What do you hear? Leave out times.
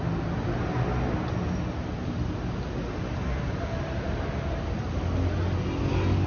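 Steady city road traffic: car engines and tyres running along a busy street, with a low engine hum underneath.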